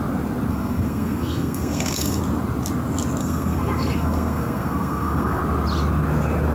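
An empty metal wheelbarrow pushed over rough dirt, with a few sharp clicks and rattles about one and a half to two and a half seconds in. Short bird chirps come now and then over a low steady hum that grows a little louder in the second half.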